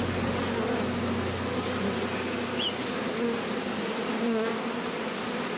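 Honeybees buzzing: the steady hum of many bees, swelling briefly about four seconds in.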